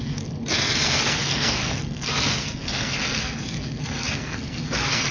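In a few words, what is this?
plastic bag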